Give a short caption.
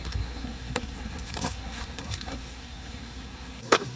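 Scattered light clicks and knocks of dashboard parts and hand tools being worked, over a steady workshop hum.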